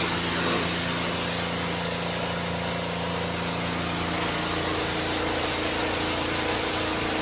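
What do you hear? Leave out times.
Pressure washer spraying a concrete floor: the jet gives a steady hiss over the constant hum of the machine's motor and pump.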